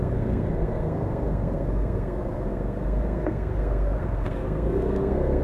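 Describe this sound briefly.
Scooter engine running at low speed under a steady low rumble.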